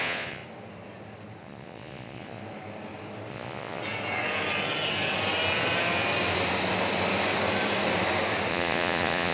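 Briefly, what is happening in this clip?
A pack of racing karts' two-stroke engines running hard past at close quarters, many engine notes rising and falling together as the karts rev through the corners.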